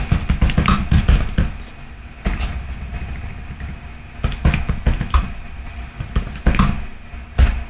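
Typing on a computer keyboard: keystroke clicks in short irregular runs with brief pauses between them.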